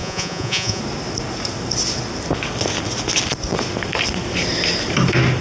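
Wooden cabinet door under a TV stand being handled and opened, a scattered series of light knocks and clicks over the last few seconds, against a faint steady hiss.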